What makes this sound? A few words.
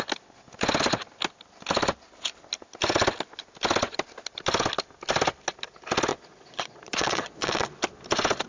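spot welder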